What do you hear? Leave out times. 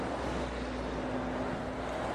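Road traffic noise.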